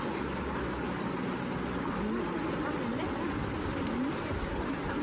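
Outdoor crowd ambience: many people walking and talking indistinctly, no single voice standing out, over a steady rushing background noise.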